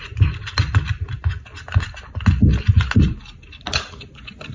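A small spoon stirring a thick paste of honey, milk and cornstarch in a bowl: quick, uneven light clicks and scrapes of the spoon against the bowl.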